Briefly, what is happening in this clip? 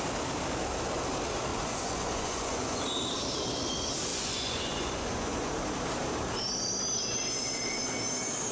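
R-68 subway train entering an underground station and running along the platform with a steady rumble and rattle of wheels and motors.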